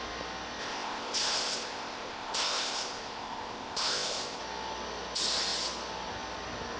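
Paint spray gun spraying base coat in four short bursts, about one every second and a half, each a sharp hiss that starts suddenly and tails off, over a steady fainter hiss.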